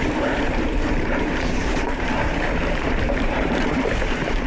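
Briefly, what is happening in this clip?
Mountain bike riding along a dirt singletrack: tyres rolling over dirt and pine needles, the bike rattling over bumps, with wind noise on the microphone.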